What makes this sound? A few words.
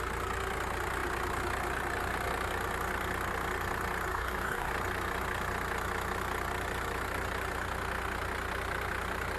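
diesel engine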